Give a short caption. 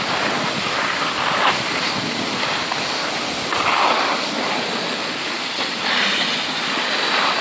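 Skis sliding and scraping over packed snow, with a few louder swishes from edges biting in turns, over wind rushing on the microphone.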